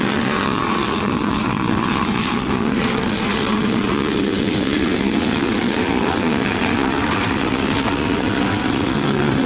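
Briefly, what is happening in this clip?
Several IMCA Hobby Stock dirt-track race cars running at racing speed around the oval, their engines blending into a steady drone.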